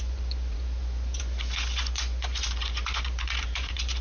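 Typing on a computer keyboard: a run of irregular keystroke clicks, several a second, starting about one and a half seconds in.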